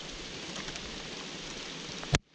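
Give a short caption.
Steady rain falling on river water and on a kayak, a hiss of many drops.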